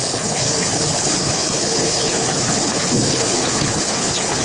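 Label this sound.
leaf rustling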